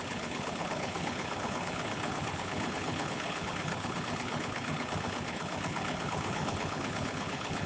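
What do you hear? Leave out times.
Hightex 7273PLK heavy-duty pattern sewing machine stitching a pattern into sling webbing, its needle and barrel shuttle hook running with a fast, even rhythm of strokes at a steady level.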